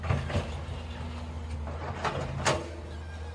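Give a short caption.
JCB tracked excavator's diesel engine running steadily while the boom and bucket work, with several short louder bursts of noise and knocks from the machine as the arm moves.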